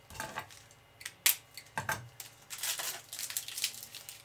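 Plastic wrapper of a Donruss baseball card pack crinkling and tearing as the pack is handled and opened, in short scattered bursts.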